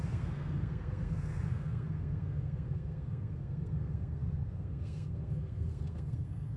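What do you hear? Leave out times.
Car driving, heard from inside the cabin.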